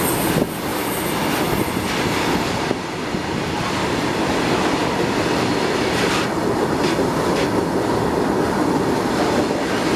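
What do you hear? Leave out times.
Freight train of tank wagons behind a WAG-7 electric locomotive running past close by, the steel wheels rumbling and clattering on the rails.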